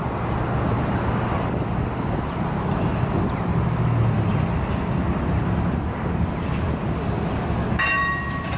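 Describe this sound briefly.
Street traffic from a trolleybus and a streetcar moving through an intersection, a steady rumble.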